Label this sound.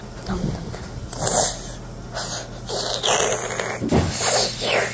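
child's voice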